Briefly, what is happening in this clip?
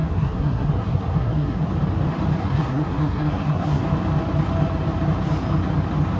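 Philippine National Railways diesel passenger train idling at the platform, a steady low pulsing engine hum.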